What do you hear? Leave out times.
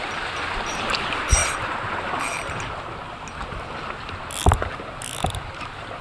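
Water lapping and washing around a small boat, with scattered clicks and knocks from handling a fishing rod and the camera.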